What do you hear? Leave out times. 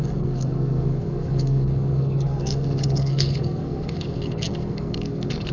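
Four small Swarovski cut-crystal pieces clicking and clinking together as they are turned over in the palm.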